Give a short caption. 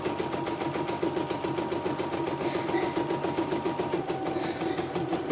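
CNY E960 computerised embroidery machine stitching out a design in its hoop, its needle mechanism running in a fast, even rhythm with a steady hum.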